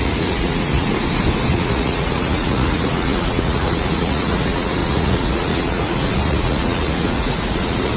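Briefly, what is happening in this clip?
Mountain stream and small waterfall rushing over rocks.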